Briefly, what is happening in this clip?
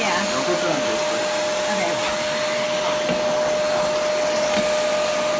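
Vacuum cleaner running steadily: an even rushing noise with one steady whining tone through it.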